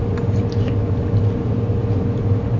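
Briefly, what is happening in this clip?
A person eating instant noodles with a fork: quiet chewing with a few faint small clicks, over a steady low hum.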